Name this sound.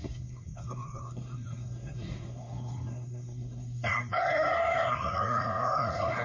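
rooster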